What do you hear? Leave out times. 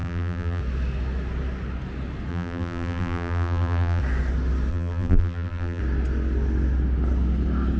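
Motor vehicle traffic: a steady low engine hum throughout.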